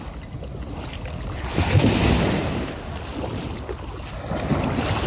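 Small waves washing up a sandy shore on a calm sea, swelling twice, loudest about two seconds in and again near the end. Wind buffets the microphone.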